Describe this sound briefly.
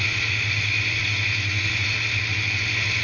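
1986 Polaris Indy Trail 488 fan-cooled two-stroke snowmobile engine running at a steady speed while the sled rides along a groomed trail.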